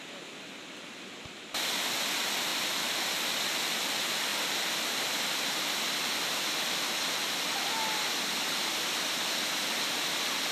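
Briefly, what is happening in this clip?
Water pouring over a river weir.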